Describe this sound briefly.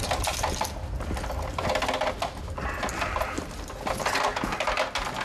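Bicycle wheeled along by hand, its rear hub clicking rapidly, with footsteps on brick paving.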